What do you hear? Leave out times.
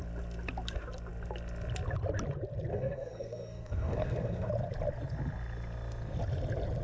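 Underwater recording: bursts of bubbling and gurgling over a steady low hum, with scattered sharp clicks.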